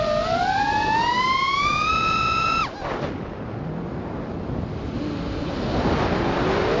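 FPV quadcopter's brushless motors whining, rising steadily in pitch as the throttle is pushed up, then cut off sharply about two and a half seconds in as the quad flips over. A rougher, rushing sound follows, and the motor whine glides back up near the end as throttle returns.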